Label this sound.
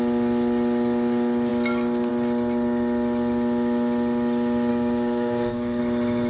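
potter's wheel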